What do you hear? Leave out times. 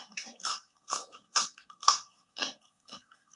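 Close-miked eating sounds: fingers squishing and mixing rice with egg curry on a steel plate, together with chewing, as a steady run of short wet clicks and crunches.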